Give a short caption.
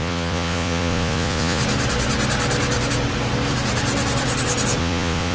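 Eagle Abrasives K-grit sanding sheet on a hand block being rubbed back and forth over primer on a plastic hood.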